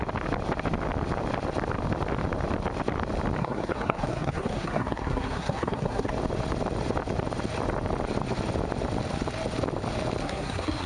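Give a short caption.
Kawasaki Zephyr 550's air-cooled inline-four engine under way.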